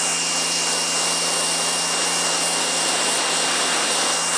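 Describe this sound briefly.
Pressure washer running and spraying: a steady hiss of the water jet.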